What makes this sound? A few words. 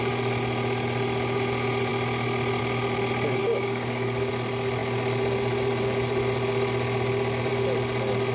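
trim saw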